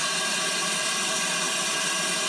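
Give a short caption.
Safety valves of a GWR large prairie tank locomotive blowing off: a loud, steady roar of escaping steam, the sign of a boiler at full pressure.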